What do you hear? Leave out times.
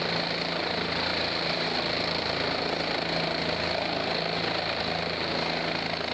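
Helicopter running on the ground with its main rotor turning, a steady engine and rotor noise with a high whine held throughout.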